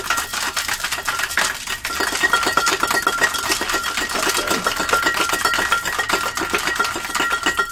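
Metal cocktail shaker tin shaken hard with one or two large ice cubes inside: ice rattling and knocking against the metal in a fast, unbroken rattle. This is the wet shake of an egg-white fizz, with the ice as an agitator to build the foam.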